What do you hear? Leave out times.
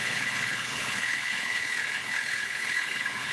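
DeWalt reciprocating saw cutting through a car's steel exhaust pipe: a steady, loud cutting noise with a high screech of the blade on the metal running through it. The blade is dull and cutting slowly.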